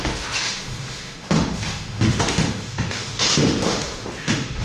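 Fencers' footsteps stamping and shuffling on a hard floor during a sword-and-dagger bout, heard as a handful of sudden thuds and taps.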